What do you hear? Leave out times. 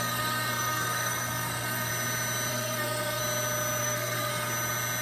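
Mori Seiki Duracenter 5 CNC vertical machining center running under power as its table traverses under the spindle: a steady mechanical hum with several high whining tones held throughout.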